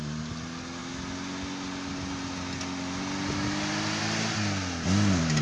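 VAZ 2101 with a swapped-in Niva 1.7-litre inline-four revving hard under load as the car spins its welded-diff rear wheels on grass. The engine note climbs steadily for about four seconds, dips briefly near the end, then comes back louder as the car gets close.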